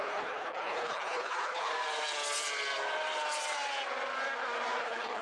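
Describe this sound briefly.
Several racing motorcycle engines running on the circuit.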